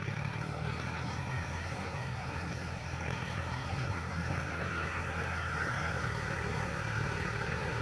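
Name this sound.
tractor engine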